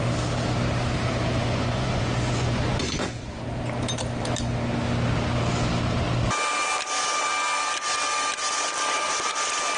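Hand tools clicking and clinking against the metal of a Harley-Davidson Milwaukee 8 V-twin engine as its top end is taken apart. A steady low machine hum underneath cuts off suddenly about six seconds in.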